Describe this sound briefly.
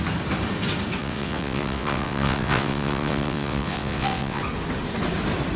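Freight cars of a CSX manifest train (covered hoppers and tank cars) rolling past: a steady rumble of steel wheels on rail with clickety-clack over the joints and a few sharp clanks.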